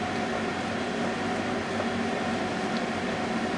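A steady machine hum with several low droning tones, unchanging throughout.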